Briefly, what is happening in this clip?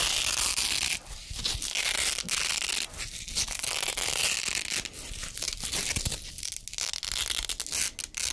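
Red hook-and-loop (Velcro) pads pressed together and torn apart over and over close to the microphone.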